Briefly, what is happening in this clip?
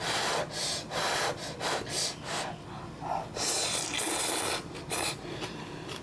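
Close-miked eating of spicy ramen noodles: a run of short chewing and slurping noises.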